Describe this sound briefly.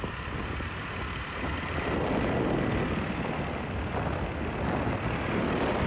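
Moped ride.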